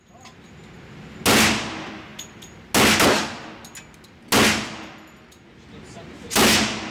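A 10mm pistol firing Fort Scott Fortdefense 124-grain lead-free copper rounds, four single shots about a second and a half apart. Each shot rings back off the walls of an indoor range.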